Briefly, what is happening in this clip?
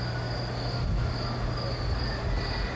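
Cicadas singing in a steady, rapidly pulsing high buzz, with a low steady hum beneath.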